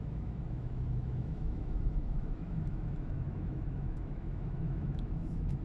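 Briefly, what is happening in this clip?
Car road noise heard from inside the cabin while driving: a steady low rumble of tyres and engine.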